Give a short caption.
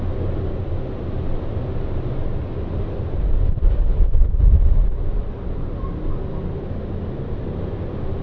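Loud, steady rushing noise with a low rumble, like air blowing across the microphone.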